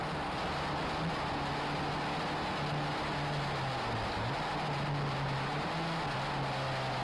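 Race car engine running hard and loud, its revs dipping briefly about four seconds in and then climbing again.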